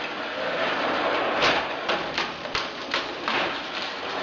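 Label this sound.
bamboo cutting machine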